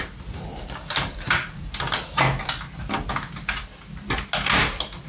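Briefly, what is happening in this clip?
Irregular clicks, taps and knocks of the Sony TC-KE400S cassette deck's plastic and sheet-metal parts being handled as its chassis is fitted back into the case.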